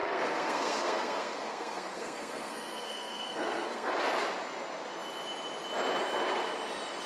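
New York City Subway W train of stainless-steel R160 cars moving alongside: a steady rolling rumble that swells three times. A thin, high wheel squeal comes in about halfway.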